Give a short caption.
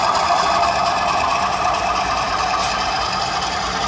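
Model train running on the layout.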